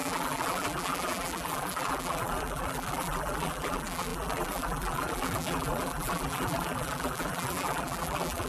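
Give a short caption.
Steady heavy rain with many individual drop ticks.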